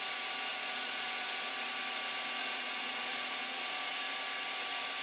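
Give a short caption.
Phlatprinter CNC mill's spindle running steadily as its bit cuts through fibreglass sheet: a steady high whine over a hiss of cutting.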